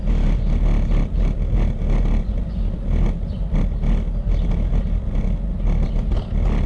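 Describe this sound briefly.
Riding noise from a bicycle ride: a steady, loud low rumble of wind on the microphone and tyres on pavement, with many small rattles and clicks.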